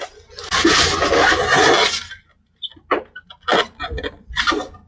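A cardboard box and its styrofoam packing scraping and rubbing together as the packed item is worked out of the box. There are two long scraping stretches, the second near the end, with knocks and taps between them.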